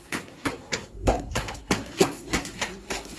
Sound effects > Human sounds and actions
FEETHmn-Samsung Galaxy Smartphone, MCU Running, Rocky Road Nicholas Judy TDC
Running on rocky road. Recorded at Hanover Pines Christmas Tree Farm.